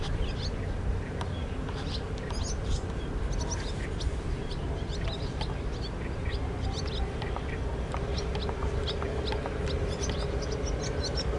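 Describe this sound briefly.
Swallows calling as a flock flies over, many short high chirps scattered throughout.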